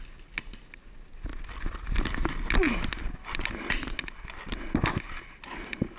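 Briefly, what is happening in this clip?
Handling and movement noise as a paintball player scrambles across grass to an inflatable bunker: rustling of gear and clothing, footfalls and knocks, with scattered sharp pops.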